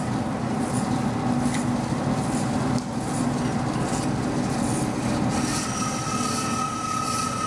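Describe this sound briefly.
DoALL vertical bandsaw cutting a thick metal disc, the blade running steadily through the cut. A thin high ringing tone rises out of the cutting noise and fades again, several times.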